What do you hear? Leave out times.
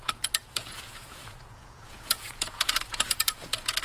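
Ratcheting hand winch being cranked.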